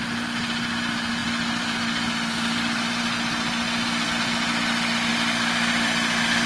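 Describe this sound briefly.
John Deere 6130R tractor's diesel engine running steadily while it pulls a four-furrow reversible plough through stubble.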